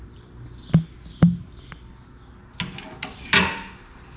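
A threaded neck-cup press tool working on a motorcycle frame's steering neck: two sharp metal clicks about half a second apart as the cups are drawn into the neck, then a cluster of clicks and a short metallic rattle near the end as the tool parts come loose.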